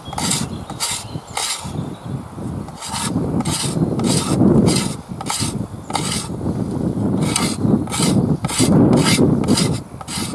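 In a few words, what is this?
shovel scraping wood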